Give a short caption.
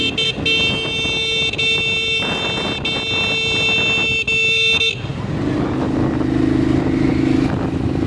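Runner Kite 100cc motorcycle engine running under way, with wind and road noise between stretches of steady engine note.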